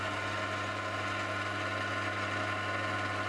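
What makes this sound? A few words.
lathe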